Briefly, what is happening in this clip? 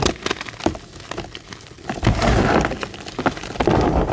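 Reformed gym chalk being crushed and crumbled by hand.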